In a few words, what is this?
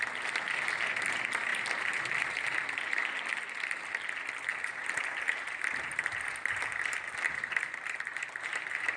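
audience applause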